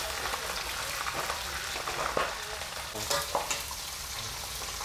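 Catfish sizzling in hot oil in a frying pan: a steady frying hiss with a few sharp pops and crackles.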